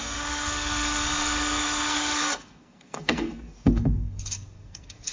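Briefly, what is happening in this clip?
A power driver spins out the bolts on a Yamaha YXZ1000 transmission case half.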